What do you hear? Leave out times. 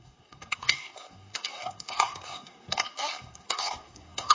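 A metal spoon scraping and clinking against a tin can and a mixing bowl as thick condensed cream of celery soup is spooned out and stirred.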